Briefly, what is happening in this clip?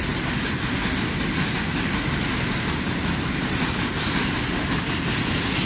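Freight train of petroleum tank wagons rolling steadily past, the wheels clattering over the rail joints with a continuous rumble and many sharp clicks.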